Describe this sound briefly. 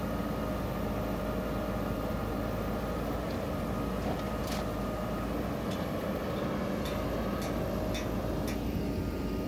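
JCB backhoe loader's diesel engine running steadily under load at close range, with scattered light clicks and clanks.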